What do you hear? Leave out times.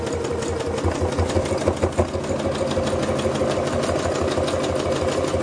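Domestic sewing machine stitching fast for free-motion quilting, its needle and spring-loaded darning foot moving up and down in a rapid, even rhythm.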